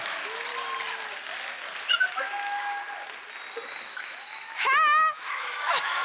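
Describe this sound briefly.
Studio audience applauding and cheering.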